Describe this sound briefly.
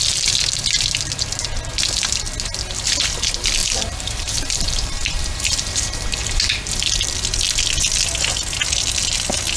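Water from a garden hose spraying onto a horse's legs and splashing on wet paving stones: a steady hiss with scattered drips and splashes.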